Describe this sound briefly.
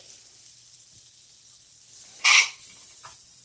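A serving spoon scraping and knocking as a ground-beef and tomato mixture is scooped onto a tortilla pizza in a frying pan. It comes as a handful of short, separate scrapes and taps.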